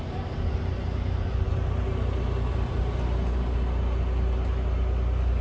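Heavy diesel truck engine running steadily: a low, even drone with a faint steady tone above it.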